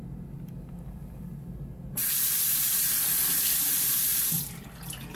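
Water from a single-lever mixer tap running into a washbasin. The tap comes on sharply about one and a half seconds in, runs steadily for about two and a half seconds, then is shut off, leaving a brief trickle.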